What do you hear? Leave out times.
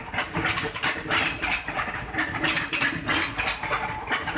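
An express train of passenger coaches running past at speed behind an electric locomotive.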